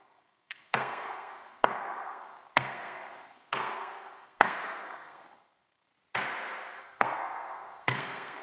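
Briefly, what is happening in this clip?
Flamenco shoes stamping on a wooden floor.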